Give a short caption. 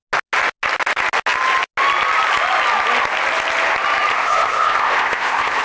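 Audience applauding, with a few voices calling out over the clapping.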